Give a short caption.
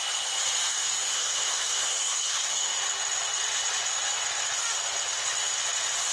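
Sawmill band saw blade cutting lengthwise through a large log.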